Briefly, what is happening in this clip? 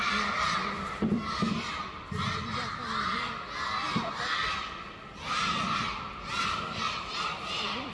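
A youth cheer squad shouting a cheer in unison.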